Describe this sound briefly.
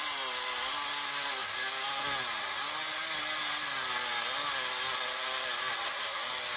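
Small high-speed rotary tool with an abrasive cut-off wheel grinding into the steel head of a stuck Phillips-head screw on a motorcycle oil pump cover.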